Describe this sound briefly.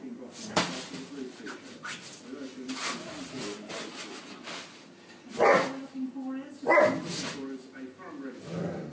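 Weimaraner barking.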